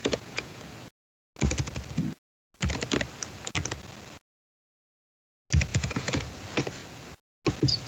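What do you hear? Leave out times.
Computer keyboard typing in short runs of key clicks, broken by stretches of dead silence where the sound cuts off abruptly.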